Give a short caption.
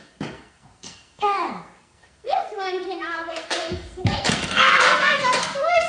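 Children talking, shouting and laughing, with scattered sharp clicks and knocks.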